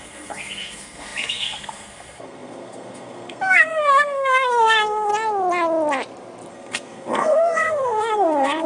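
Kitten eating from a dish and giving two long, wavering mewing calls, the first sliding down in pitch, the second rising then falling. Before them, short repeated peeps from a duckling.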